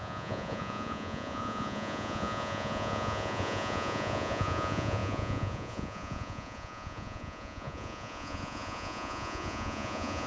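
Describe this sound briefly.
Volvo A30E articulated dump truck's diesel engine running under load as the truck drives, its pitch rising and falling repeatedly as it accelerates and shifts.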